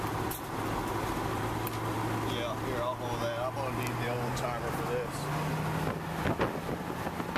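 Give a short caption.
Car cabin noise from a vehicle in slow highway traffic.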